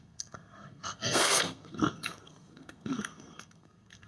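A child's mouth sounds while eating a sour lemon: wet smacks and clicks of chewing and sucking, with one loud, short rush of breath about one and a half seconds in and a smaller one near the end.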